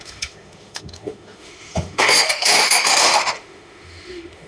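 Disposable plastic cup of cold coffee clattering and crinkling as it is handled close to the microphone, a burst of about a second a little past the middle.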